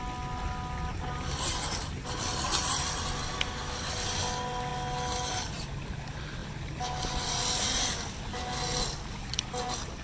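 WPL D-42 RC crawler van driving over ice and rock: its tyres scrape and crunch in rough spells, over a steady whine that cuts in and out.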